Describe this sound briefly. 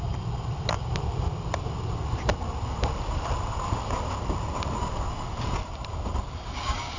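Steam locomotive and tender passing at close range: a heavy low rumble with scattered sharp metallic clicks from the wheels on the track.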